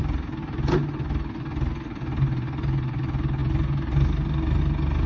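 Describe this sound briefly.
Mahindra Arjun tractor's diesel engine running under load as it drives and works a rear-mounted double-cylinder loader.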